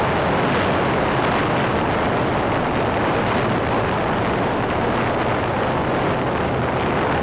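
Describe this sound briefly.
Mercury Cougar driving at a steady speed, heard from its bonnet: wind rushing over the microphone with the engine's steady drone underneath.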